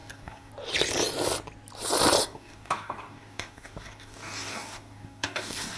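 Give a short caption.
A person blowing hard on a ladleful of hot soft-tofu ramen to cool it.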